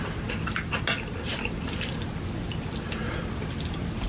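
Wet eating sounds of saucy, sticky ramen noodles being lifted with chopsticks and a fork, with a few sharp wet clicks in the first second and a half, then only faint noise.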